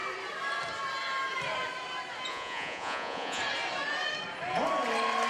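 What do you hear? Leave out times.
Basketball game sound in a gymnasium: crowd voices and shouts over a basketball bouncing on the hardwood.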